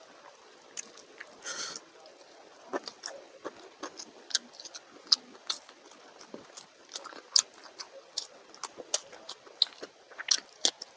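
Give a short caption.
A person chewing and smacking on mouthfuls of rice and fish curry eaten by hand. It comes as a fast, irregular run of wet clicks and crunches.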